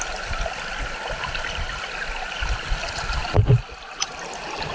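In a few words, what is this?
river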